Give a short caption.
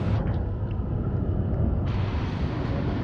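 Steady low rumble of wind buffeting the microphone, with no distinct knocks or tones.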